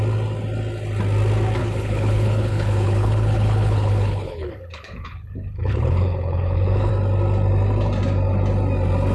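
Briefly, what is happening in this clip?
JCB 3DX Eco backhoe loader's diesel engine running steadily as the machine works, with a strong low hum.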